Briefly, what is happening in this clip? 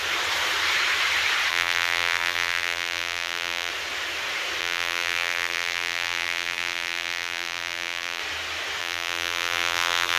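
Model train, a set of EuroCity passenger coaches, running on the track.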